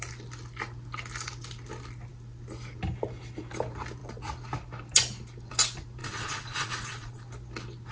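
A person eating close to the microphone: quiet chewing with scattered small crunches and mouth clicks, over a low steady hum.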